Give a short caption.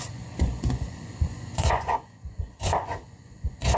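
Kitchen knife slicing white onions on a wooden cutting board.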